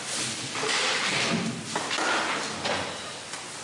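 Paper rustling as the pages of a printed piano score are handled and turned, in a few short swishes, with one sharp tap a little after two seconds in.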